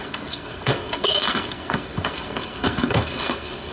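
A spoon clinking and scraping against a plastic tub as chicken is scooped out onto tortilla chips in a foil tray, with the chips crunching under it. Several sharp knocks come at uneven intervals, the loudest at about one and three seconds in.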